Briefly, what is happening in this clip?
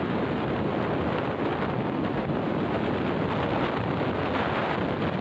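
Steady, loud wind rushing over the microphone of a moving motorcycle, mixed with road noise.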